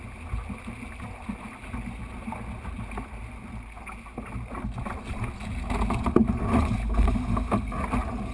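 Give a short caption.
Wind buffeting the microphone of a camera mounted on a small sailing dinghy, with water rushing and slapping along the hull as the boat moves through chop.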